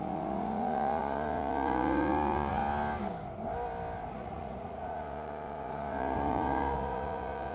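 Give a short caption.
Yamaha R1 inline-four with a Scorpion decat mid-pipe, loud and steady at idle.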